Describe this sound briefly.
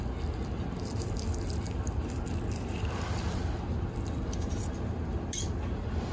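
A few light clicks and clinks.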